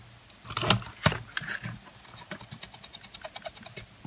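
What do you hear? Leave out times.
Cotton swab scrubbing the metal contacts of an opened Sony WM-FX811 cassette Walkman while it is handled: faint scattered clicks and scratching.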